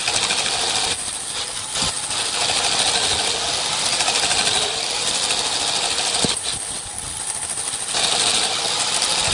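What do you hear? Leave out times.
Small wood lathe running steadily with a wooden cylinder spinning on it: a steady mechanical hiss with a faint wavering whine beneath.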